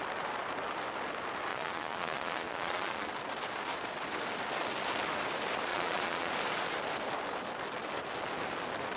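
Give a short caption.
Hawker Hunter jet flying overhead.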